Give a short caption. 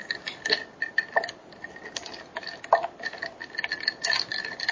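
A wooden stirrer swirling ice cubes and tapioca pearls in a drinking glass of iced milk tea: irregular light clinks of ice and wood against the glass, each with a brief glassy ring, coming in clusters.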